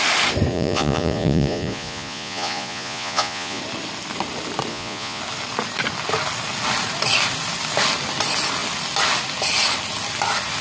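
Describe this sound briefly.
Food sizzling in a hot wok over a portable gas burner.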